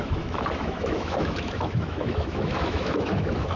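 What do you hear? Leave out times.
Small waves slapping irregularly against the hull of an aluminium boat drifting on open ocean, with a low wind rumble on the microphone.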